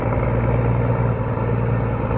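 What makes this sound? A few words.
truck engine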